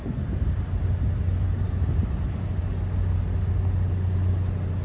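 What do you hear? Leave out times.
MBTA commuter rail diesel locomotive moving past with its engine running: a steady low drone that grows louder.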